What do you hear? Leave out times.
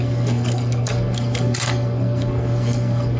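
Hands handling raw, oiled potato strips.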